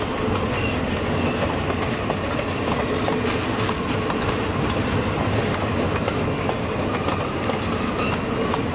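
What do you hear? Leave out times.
Freight cars rolling past on curved track: a steady clatter of wheels over the rails.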